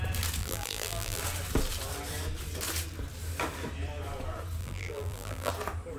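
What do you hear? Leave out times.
Plastic wrapping being slit and torn off a trading-card box, crinkling.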